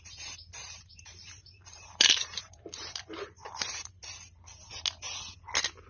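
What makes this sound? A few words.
spray paint can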